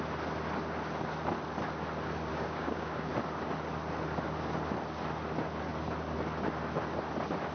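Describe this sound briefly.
Motorboat engine running at a steady cruising speed, a constant drone, mixed with a rushing hiss of water and wind.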